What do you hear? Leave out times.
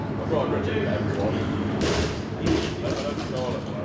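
Loaded barbell with bumper plates clanking and thudding through a clean and jerk: several sharp knocks of bar and plates. Indistinct voices and a steady gym hum run underneath.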